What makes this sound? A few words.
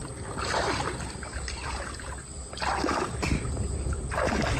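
water splashing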